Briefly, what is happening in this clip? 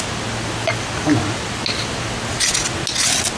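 Ferro rod struck repeatedly with a scraper over birch-bark and old man's beard tinder.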